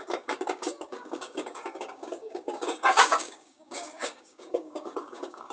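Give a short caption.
Chickens calling.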